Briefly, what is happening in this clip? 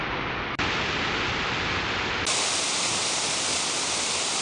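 Mountain waterfall cascading over rock: a steady, loud rush of water. Its tone shifts abruptly several times.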